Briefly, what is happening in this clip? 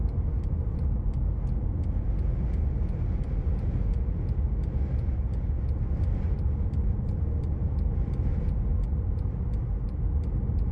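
A car driving at highway speed, heard from inside the cabin: a steady, low road and wind rumble.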